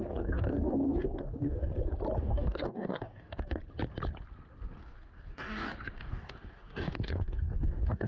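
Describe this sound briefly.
Sea water sloshing and splashing around a stand-up paddleboard, with wind rumbling on the microphone.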